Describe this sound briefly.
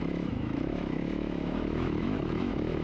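Dirt bike engine running on a rough dirt trail, heard from on the bike itself, its pitch rising and falling as the throttle opens and closes.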